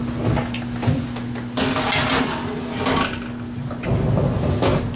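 Metal baking sheet scraping and clattering as it is slid onto an oven rack, with two loud clanks near the end.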